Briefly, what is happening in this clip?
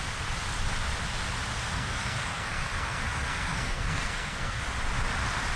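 Riverside Geyser erupting: a steady rushing hiss of its water jet and steam.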